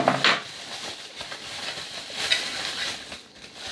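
Bubble-wrap packaging crinkling and rustling as it is handled and opened, an uneven crackling that comes and goes.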